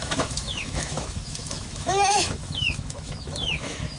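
Chickens peeping: short, high, falling chirps repeated roughly every half second, with one louder short call about two seconds in.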